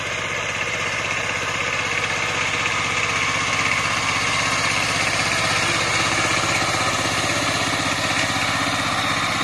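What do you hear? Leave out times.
Two-wheel power tiller's single-cylinder diesel engine running steadily while it churns through a flooded field.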